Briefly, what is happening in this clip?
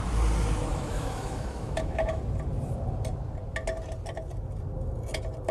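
Brake spring pliers tapping and clinking against the steel backing plate of a drum brake: a string of short, sharp metallic clicks, irregularly spaced.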